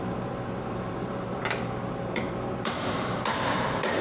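Ball-peen hammer striking a steel needle-bearing cap of a universal joint, driving it into the axle yoke bore: five sharp metallic hits about two a second, beginning about one and a half seconds in and growing harder.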